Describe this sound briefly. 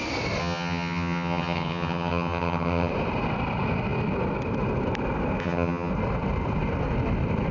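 A-10 Warthog's twin turbofans on a low pass.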